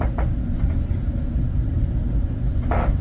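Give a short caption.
Fingers rubbing and scratching through a Jindo dog's coat during a massage, a faint scratchy rustle with small ticks and a few clearer strokes, over a low steady hum.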